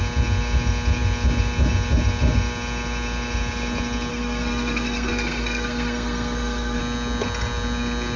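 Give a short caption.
Steady electrical hum, a stack of steady tones, from a 400 W probe-start metal halide lamp and its M59 magnetic ballast while the lamp warms up toward full brightness.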